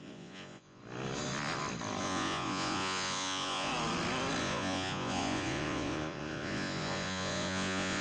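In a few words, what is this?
dirt bike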